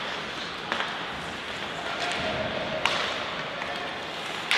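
Ice hockey play: sharp clacks of sticks and puck about a second in and again about three seconds in, and a louder bang near the end, over the steady noise of the rink.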